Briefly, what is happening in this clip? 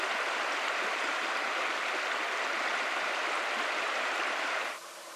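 Shallow mountain creek rushing over rocks in riffles.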